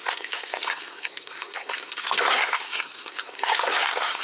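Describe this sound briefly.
Hands splashing and scrubbing jicama roots in shallow stream water to wash off the mud: irregular splashes and sloshing over trickling water.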